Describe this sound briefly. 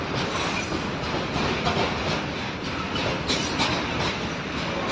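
Freight train of bogie petroleum tank wagons rolling past, loud and steady: steel wheels running on the rails, with a continual clickety-clack as the wheelsets cross rail joints.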